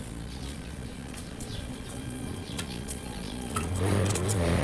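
Light clicks and rustles of wiring and zip ties being handled on a motorcycle, over a steady low hum. About four seconds in, a louder, fuller mechanical noise comes up.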